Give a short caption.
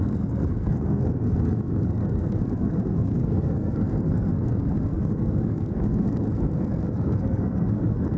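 Boeing 737-800's CFM56-7B turbofan engines at takeoff thrust during the takeoff roll, heard inside the cabin over the wing: a steady, loud, deep engine noise.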